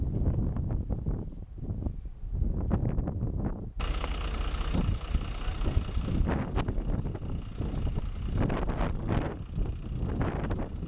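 Wind buffeting the microphone at first. After a sudden change about three and a half seconds in, a fire engine's motor runs steadily, with a few short clatters over it.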